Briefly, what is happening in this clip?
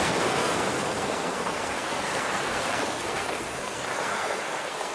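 Ocean waves on a beach.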